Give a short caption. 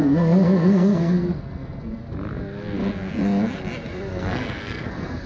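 Motocross bike engine heard from the rider's helmet, revving up and down with the throttle.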